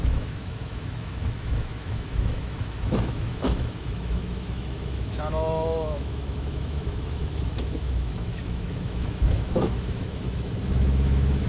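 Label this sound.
car interior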